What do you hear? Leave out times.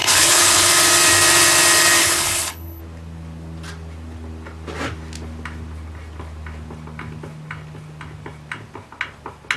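Several sharp taps.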